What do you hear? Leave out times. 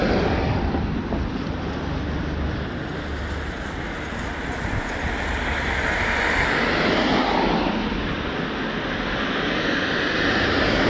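Steady wind rush and road rumble on a camera moving along a wet road, with a few swells as oncoming cars pass.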